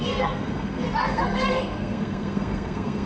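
Speech: a few short spoken phrases from performers on stage, over a steady low hum.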